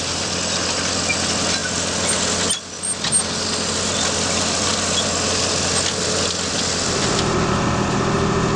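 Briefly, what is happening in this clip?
Tractor and corn planter running in the field, heard outdoors beside the planter's row units as a wide hissing rush.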